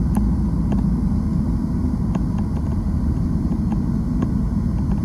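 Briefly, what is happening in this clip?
Steady road and engine noise inside a car cabin cruising at highway speed.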